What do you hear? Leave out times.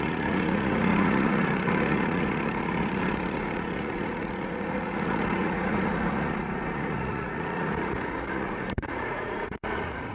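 Quad bike (ATV) engine being ridden hard over rough ground.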